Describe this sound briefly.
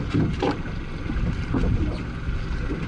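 Fishing boat on open water: a steady low rumble with wind on the microphone, broken by several sharp knocks.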